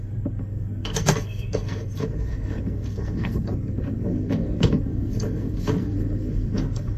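Irregular metal clicks and knocks, about a dozen, as a rebar rod is set into the jaws of a 100 mm lathe chuck and tightened with the chuck key. The loudest click comes about a second in, over a steady low hum.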